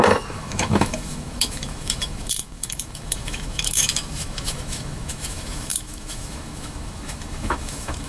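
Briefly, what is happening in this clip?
Metal clicks and knocks from a single-pot brake master cylinder being handled and its parts fitted into the bore.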